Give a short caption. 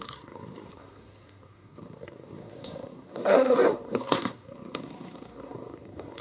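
A ginger cat purring steadily and low while pushing a hollow plastic ball feeder, which knocks and clatters on a wooden floor a number of times.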